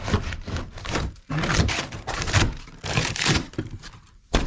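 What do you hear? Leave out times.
Water-soaked, rotten subfloor wood and debris being pulled out by hand from under a wall: repeated wooden knocks, scraping and cracking.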